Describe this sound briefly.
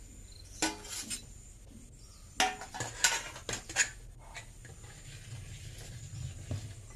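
A flat spatula scrapes across a cast-iron dosa tawa in several short rasping strokes with a few clicks.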